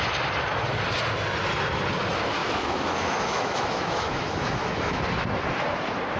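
Boeing 737-800 jet engines passing low and close on final approach, a steady rush of engine noise.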